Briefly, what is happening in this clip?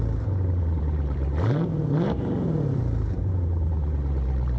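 Dodge Challenger's V8 revved at the exhaust.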